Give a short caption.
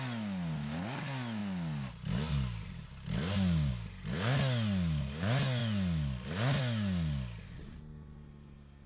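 BMW R1300GS boxer twin through a Remus 8 2.0 exhaust, accelerating hard through the gears with repeated rising revs, each dropping back at a shift.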